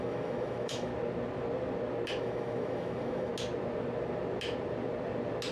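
A sub-micro switch on an RC helicopter clicked five times, about a second apart, switching the tail boom lights on and off.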